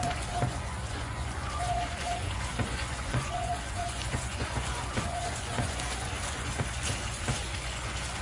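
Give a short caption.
Pork steak and onion rings sizzling in sauce in a frying pan, with sharp clicks of metal tongs against the pan now and then.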